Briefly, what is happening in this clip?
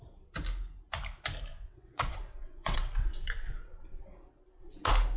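Computer keyboard keystrokes: a handful of separate key clicks.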